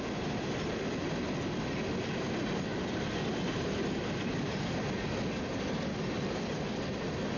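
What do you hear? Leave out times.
Freight train of coal hopper cars rolling past, a loud, steady rumble of steel wheels on the rails.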